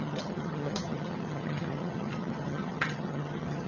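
A few sharp, scattered clicks from husky dogs on a hardwood floor, a puppy chewing a chew stick and a grown dog walking past, over a steady low hum.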